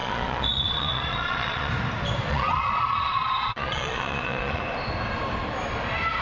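Indoor volleyball rally: the ball being struck and played back and forth, with players' voices ringing around a large echoing gym.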